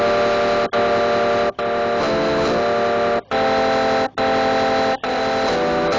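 A loud buzzing drone: a sustained chord of many tones, broken by short gaps every second or so. Twice it drops to a lower chord for about half a second.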